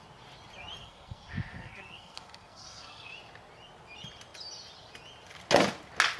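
Rattan swords striking shields and armour in SCA heavy combat: two loud, sharp blows near the end, about half a second apart, with a third landing just as it ends. Birds chirp faintly in the background.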